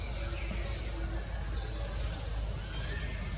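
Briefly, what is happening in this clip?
Outdoor forest ambience: a chorus of insects buzzing high in pulsing stretches.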